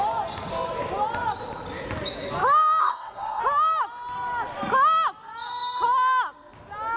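A basketball is dribbled on a hardwood gym floor. From about the middle on, sneakers squeak sharply on the floor about six times, short high squeals that are the loudest sounds here.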